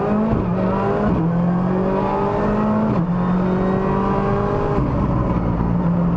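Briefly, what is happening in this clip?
Ford Fiesta R5 rally car's turbocharged 1.6-litre four-cylinder engine heard from inside the cabin, driven hard.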